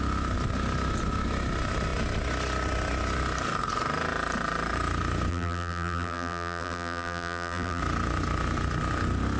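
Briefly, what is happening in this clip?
Dune buggy engine running steadily and loudly while driving.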